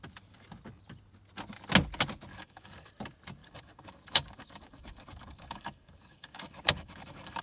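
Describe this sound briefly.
Plastic centre dash trim panel of a Ram 2500 being pulled hard by hand to free it: rattling and creaking trim with a series of sharp clicks and snaps as its clips let go.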